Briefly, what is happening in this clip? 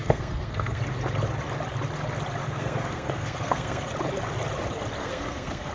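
Wind rumbling on the microphone over a steady wash of small waves lapping, with scattered faint ticks and splashes.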